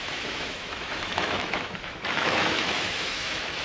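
Dry powdered meal pouring from a plastic bag into a plastic tote: a steady hiss of falling grains that dips briefly and then grows louder about two seconds in.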